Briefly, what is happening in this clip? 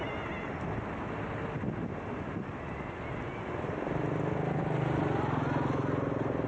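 Outdoor ambience with wind noise on the microphone.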